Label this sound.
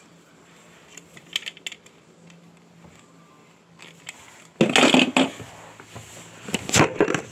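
handling noise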